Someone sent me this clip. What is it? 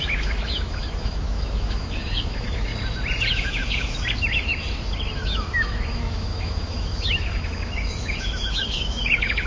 Soundscapes > Nature
AMBPark Park trail spring morning bird dominant FK Local
Recording done on a bench by a walking-running trail.
birds, nature, trail